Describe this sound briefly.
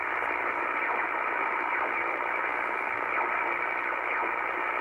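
Shortwave receiver in upper sideband hissing with band static as it is tuned across the 5 MHz band, with faint whistles of signals sliding past.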